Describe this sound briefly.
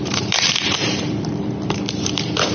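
Packing tape and wrapping on a small parcel being torn and pulled apart by hand: irregular ripping and crinkling with scattered crackles. The tape is strong and gives way only with effort.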